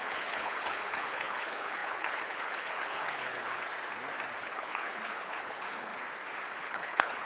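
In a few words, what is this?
applause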